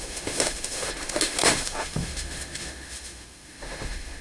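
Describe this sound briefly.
Plastic shrink-wrap being torn and crinkled off a sealed cardboard box of trading card packs, with handling of the box. It goes as irregular crackles and sharp snaps.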